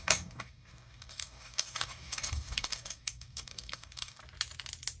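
Small plastic bag of sequins crinkling and rustling as it is handled and opened, with irregular light crackles and clicks.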